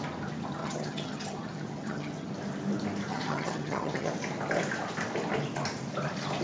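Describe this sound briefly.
Water running from a wall-mounted waterfall spout into a bathtub: a steady, even rush with faint irregular drip-like ticks.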